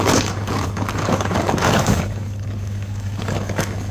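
Plastic mailer bag crinkling and rustling as it is pulled open by hand, loudest in the first two seconds, then dropping to a few faint rustles and clicks.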